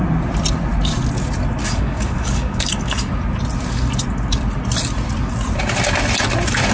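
Close-up mouth sounds of someone eating Raising Cane's fried chicken meal: bites and chewing with irregular crisp crunches.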